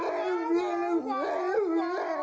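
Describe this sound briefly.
A black-and-tan dog howling and 'talking' in long, warbling notes that bend up and down.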